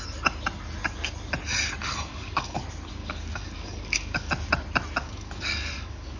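A Siamese cat and a person's hand scuffling on a blanket-covered couch during rough play: a run of soft, irregular taps, clicks and rustles of fabric and fur.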